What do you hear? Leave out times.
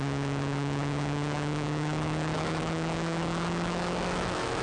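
Ford Fiesta Mk3 XR2i's 1.8-litre 16-valve four-cylinder engine pulling hard, heard from inside the cabin over road and wind noise.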